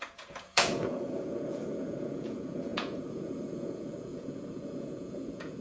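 Portable cassette gas stove being lit by turning its knob: a few igniter clicks, then the burner catches with a sudden whoosh and runs with a steady low rushing sound, which cuts off suddenly near the end.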